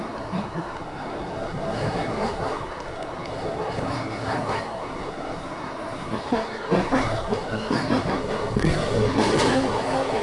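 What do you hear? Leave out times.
Inside a moving commuter electric train: steady running rumble with irregular clacks of the wheels over rail joints and points.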